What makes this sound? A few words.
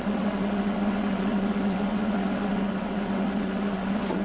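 machine hum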